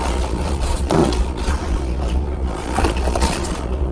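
Plastic packaging and fabric rustling softly as a shirt is taken out of its bag and unfolded, with one short sharp noise about a second in.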